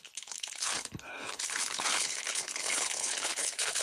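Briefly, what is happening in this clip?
Thin plastic packaging bag crinkling and rustling as it is cut with small scissors and pulled off a silicone mold.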